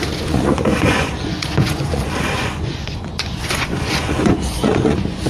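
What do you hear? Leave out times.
Sewer inspection camera's push cable being pulled back out of the line.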